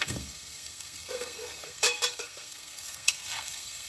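Chopped okra sizzling in hot mustard oil in a metal kadai while a perforated metal spatula stirs it, scraping and knocking against the pan a few times, with a brief metallic ring after some knocks.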